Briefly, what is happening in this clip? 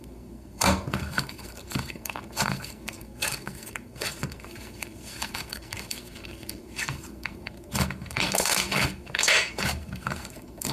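Soft DIY clay slime being poked, folded and squeezed by hand, giving a string of sharp pops and crackles as air pockets burst.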